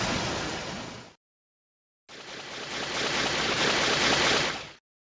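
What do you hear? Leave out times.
Rushing water of a flood wave.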